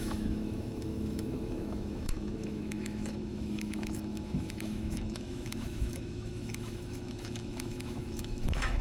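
Steady hum of a boat motor, with one sharp click about two seconds in and a louder rush of noise starting about a second and a half before the end.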